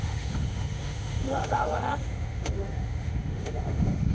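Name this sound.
spade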